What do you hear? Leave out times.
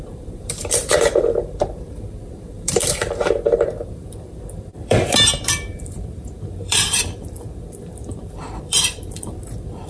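Metal spoon clinking and scraping against a tin can and a plate in irregular sharp taps as kidney beans are spooned onto vegetables and the dish is stirred.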